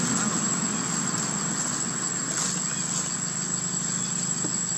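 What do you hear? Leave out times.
Insects droning with one steady high-pitched tone, over a low steady hum.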